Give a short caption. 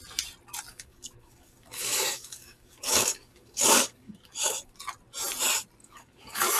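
Noodles being slurped from bowls of jjamppong soup: about six short, hissy slurps.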